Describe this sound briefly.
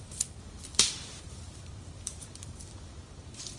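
Footsteps on a forest floor of dry pine needles and twigs: irregular sharp crunches and snaps.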